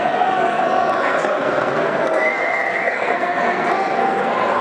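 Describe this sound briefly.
Voices of coaches and spectators calling out over a wrestling bout in a large, echoing gym.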